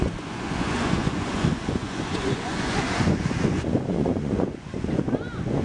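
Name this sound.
wind and surf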